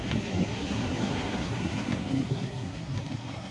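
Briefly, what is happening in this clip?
Road traffic engines.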